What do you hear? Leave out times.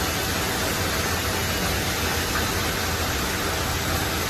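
Takamaz X-15 CNC lathe turning a part under flood coolant: the spindle and chuck run with a steady hiss of coolant spraying and splashing over the workpiece and tool.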